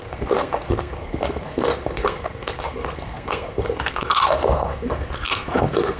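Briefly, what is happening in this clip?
Close-miked ASMR eating: a person biting, chewing and crunching mouthfuls of curry and rice, with sharp crunches at irregular intervals.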